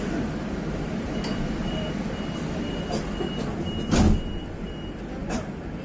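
Madrid Metro train's door-closing warning: a run of short high beeps, two or three a second, over the train's steady hum, with a loud thud of the doors shutting about two-thirds of the way through.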